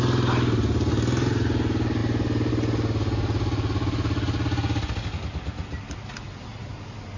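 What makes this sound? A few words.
vehicle engine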